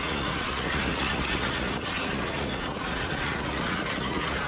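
Sur-Ron Ultra Bee electric dirt bike ridden at speed on a dirt trail: a steady rush of wind on the microphone and tyre and chassis noise over the ground, with no engine note.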